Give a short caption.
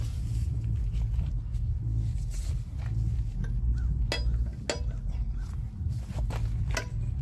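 Metal hand tools clinking on a semi truck's wheel: a socket and breaker bar at work on the lug nuts.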